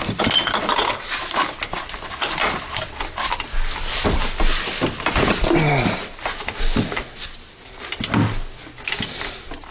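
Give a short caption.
Metal tools clinking as a 7/8-inch socket and torque wrench are fitted to a cap-type oil filter wrench.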